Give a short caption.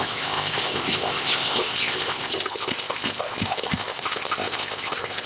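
Water running and splashing steadily, with scattered light clicks and knocks.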